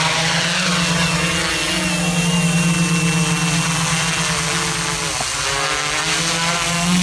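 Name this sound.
drone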